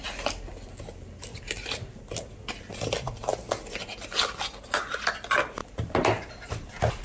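Small cardboard boxes opened by hand: flaps pulled open and paper rustling, with irregular small clicks and knocks as the boxes and speed cubes are handled, busier in the second half.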